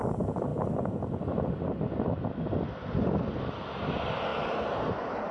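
A van driving past on an asphalt road, its engine and tyre noise swelling as it goes by, with gusty wind on the microphone.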